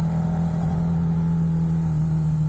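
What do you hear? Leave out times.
KTM 1290 Super Adventure S V-twin engine running under way at a steady cruise.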